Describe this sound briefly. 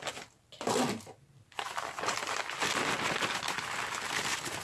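Clear plastic bag crinkling as it is handled and opened.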